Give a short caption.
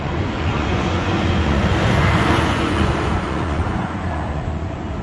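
A road vehicle passing by.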